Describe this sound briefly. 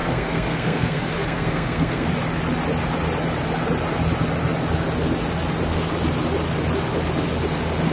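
Belt-driven bran cutter for a flour mill running steadily under its electric motor: a constant hum under an even rushing noise, with no change in speed.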